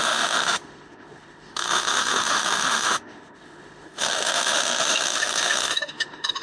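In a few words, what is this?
welder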